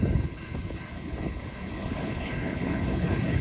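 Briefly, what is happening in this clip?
Freight train cars rolling past at a grade crossing.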